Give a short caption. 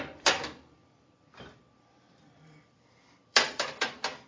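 Metal gas-stove burner grates set down on an enamel stovetop.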